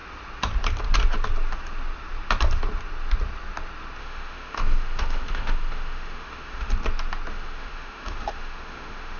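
Typing on a computer keyboard: scattered keystrokes in short clusters, with pauses between.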